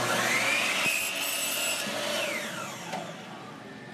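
DeWalt compound miter saw starting up with a rising whine and cutting through a wooden board. Its motor then winds down with a falling whine about two seconds in.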